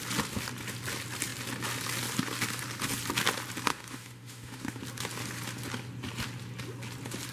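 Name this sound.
plastic mailer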